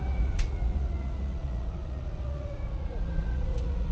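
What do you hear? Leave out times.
Optare Metrodecker double-decker bus on the move, heard from the upper deck: a steady low drivetrain and road rumble.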